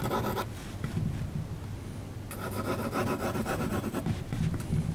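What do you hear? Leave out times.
2B mechanical graphite pencil scratching across paper in rapid back-and-forth hatching strokes.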